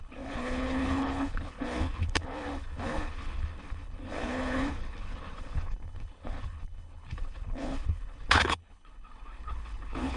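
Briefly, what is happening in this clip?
Off-road racing vehicle's engine heard close from a camera mounted on it, revving up and dropping back over and over as the throttle is worked along a bumpy dirt trail, with heavy wind and bump rumble.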